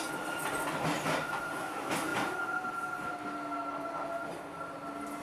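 DLR B2007 Stock train running, heard from inside the car, with a steady high-pitched squeal held through and a few sharp clacks in the first half as the wheels cross points on curving track.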